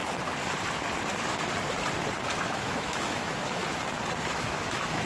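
Heavy rain falling steadily, with many sharp ticks from single drops hitting close by.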